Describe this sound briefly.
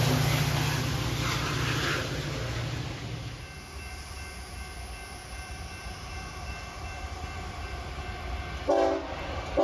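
A train rolling past.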